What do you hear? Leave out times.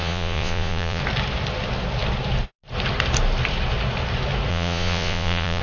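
Burning facade insulation on a tower block crackling: a steady hiss with scattered sharp crackles, over a low rumble of wind on the microphone.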